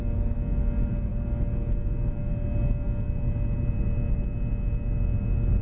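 Jet airliner engines running steadily as heard inside the passenger cabin during a slow ground roll, a constant whine over a heavy low rumble.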